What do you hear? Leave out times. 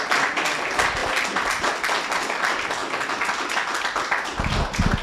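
Audience applauding.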